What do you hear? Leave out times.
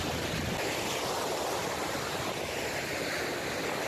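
Small sea waves breaking and washing up on a sandy beach, with wind buffeting the microphone.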